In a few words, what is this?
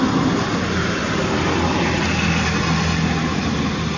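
vehicle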